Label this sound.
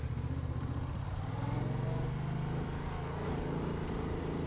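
motorcycle engine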